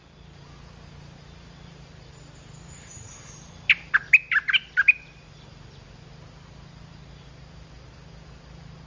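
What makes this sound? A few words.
bulbul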